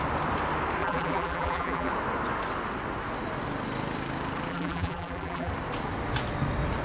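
Hastings diesel-electric multiple unit 1001, a 'thumper', drawing near with its English Electric diesel engine running in a steady low throb under a wash of rail noise. Near the end, clicks of wheels over rail joints come in as it gets closer.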